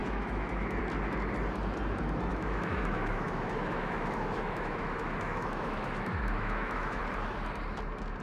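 Highway traffic on a bridge: the steady tyre and engine noise of passing cars, swelling and easing as each one goes by.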